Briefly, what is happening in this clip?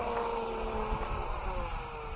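Radio-controlled speedboat's motor spinning up into a high whine as the boat pulls away from the shallows, the pitch sliding slowly lower as it speeds off, over a steady low rumble of wind on the microphone.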